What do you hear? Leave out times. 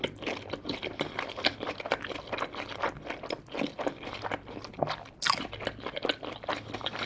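Close-miked eating of a Burger King Quattro Cheese burger: bites and steady chewing, with many sharp crunches scattered throughout.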